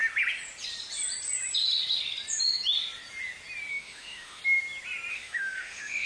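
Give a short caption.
Birds chirping and singing, many short calls overlapping, with a few brief lulls late on.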